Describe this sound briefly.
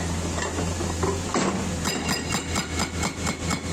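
Pultvizor SV240 Prime hydraulic breaker on a Komatsu PC210 excavator hammering its 140 mm chisel into the ground in fast, even blows, with the excavator's diesel engine running underneath.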